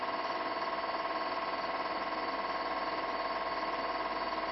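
Film projector running: a steady whirring buzz with a fast, even flutter.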